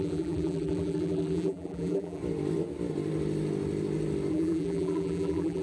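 Kawasaki ZX-4RR's 399 cc inline-four idling through a short aftermarket slip-on exhaust, with a quick throttle blip about two seconds in before it settles back to a steady idle.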